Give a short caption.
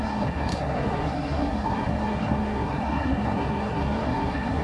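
Heavy tow truck's diesel engine running steadily under load as its winch pulls an overturned minibus back upright.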